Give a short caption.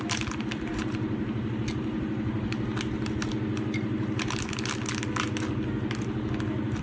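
Pieces of dry cinnamon bark and bay leaf dropped by hand into a slow-cooker pot of fish and vegetables, making scattered light crackling clicks in several clusters. A steady low mechanical hum runs underneath.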